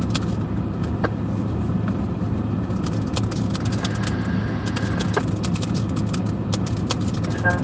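Steady low hum of a car idling, heard from inside the stationary cabin, with scattered faint clicks.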